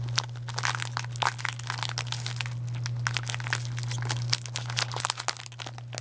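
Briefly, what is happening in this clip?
Cardboard box of Wasa rosemary crackers being opened and its silvery inner wrapper pulled open by hand: quick, irregular crinkling and crackling, over a steady low hum.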